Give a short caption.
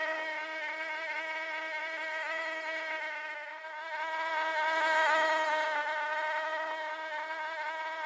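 Mosquito in flight.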